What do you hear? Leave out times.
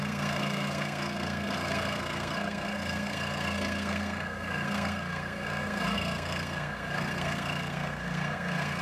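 Delta 15-inch scroll saw running steadily, its reciprocating blade cutting tight curves through a thick block of pine.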